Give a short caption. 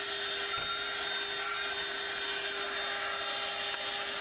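Dirt Devil Quick Flip Pro cordless handheld vacuum running with a steady motor whine, its nozzle worked over car floor carpet to suck up dirt.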